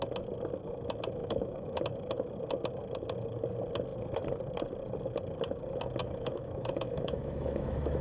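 A bicycle rolling on asphalt, heard from a bike-mounted camera: steady road and wind noise with sharp ticks and rattles several times a second. A low rumble swells briefly late on and fades.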